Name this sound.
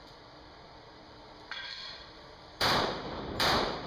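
gunshot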